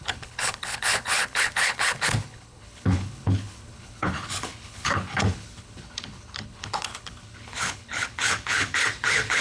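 2x4 lumber being handled and fitted into steel connector brackets on a workbench: runs of quick scraping and rubbing strokes, with several dull knocks of wood against wood between about two and a half and five and a half seconds in.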